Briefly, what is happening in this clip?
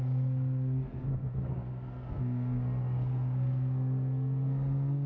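Straight-piped exhaust of a BMW M340i's turbocharged inline-six, heard loud from inside the cabin while driving.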